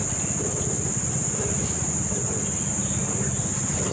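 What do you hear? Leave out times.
Steady high-pitched chorus of insects, with scattered soft knocks and scrapes as an iron rod loosens soil and hands work the earth around a planted cutting.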